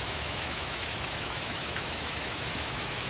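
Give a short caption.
Heavy rain falling steadily onto a flooded garden path, drops striking the standing water in a continuous hiss.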